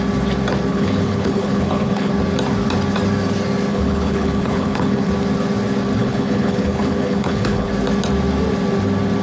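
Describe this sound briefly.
Spinach sizzling in a frying pan as it is stirred and turned with a wooden spatula, with sharp clicks now and then over a steady low hum.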